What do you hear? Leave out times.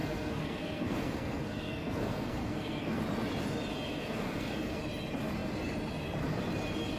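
Double-stack intermodal container cars rolling steadily past at a grade crossing: a continuous rumble and clatter of steel wheels on rail.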